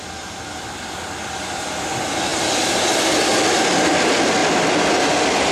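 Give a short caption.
Freight train passing close by.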